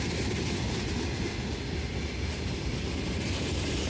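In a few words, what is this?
freight train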